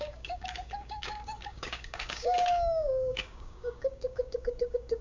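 Plastic toy train pieces clicking and clacking as a child handles them, with the child's high wordless vocal sounds: a rising hum, a falling cry, then a rapid pulsing note.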